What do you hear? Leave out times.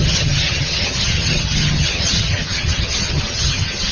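Whiteboard duster rubbing over a whiteboard, wiping off marker writing in quick, even back-and-forth strokes.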